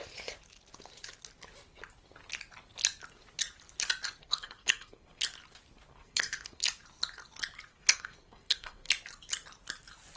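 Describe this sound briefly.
Mouth chewing a wad of Hubba Bubba bubble gum.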